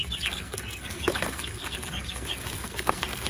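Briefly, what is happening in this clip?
A basketful of newly hatched Pekin ducklings peeping constantly.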